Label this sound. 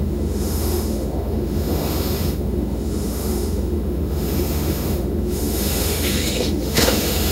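breathing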